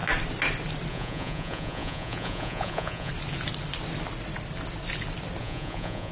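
Metal ladle stirring cassava leaves through thick coconut-milk curry in an aluminium wok, with liquid sloshing. Two sharp clinks of the ladle against the pan come in the first second, then a few softer taps.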